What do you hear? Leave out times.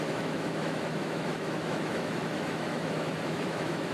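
Piston engine and propeller of a light plane running steadily in cruise, heard from inside the cabin: a constant low hum under a heavy rush of engine and wind noise.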